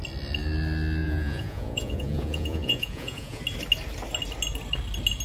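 A cow moos: one long low moo of about a second and a half, then a shorter, fainter one. Light high tinkling ticks run underneath.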